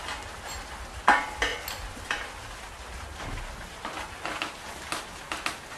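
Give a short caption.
Metal tools and bicycle headset parts clicking and clinking as a headset is fitted into a bike frame's head tube.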